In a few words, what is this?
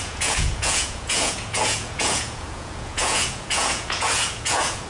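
spray paint can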